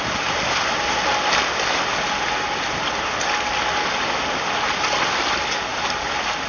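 Wind buffeting the microphone over sea water washing against concrete breakwater tetrapods, an even rushing noise, with a faint steady high tone through most of it.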